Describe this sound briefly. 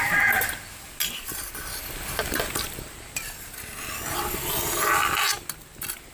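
A rooster crowing a few times, with a couple of sharp clinks of a metal ladle against the pan as boiled flat beans are scooped out.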